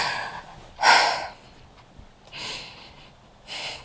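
A person's shaky breaths and sniffs, four short ones about a second apart: the breathing of someone upset after a painful argument.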